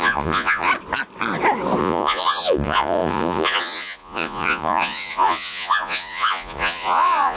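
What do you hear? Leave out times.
Chihuahua barking and yipping in rapid bursts at a young wild boar piglet.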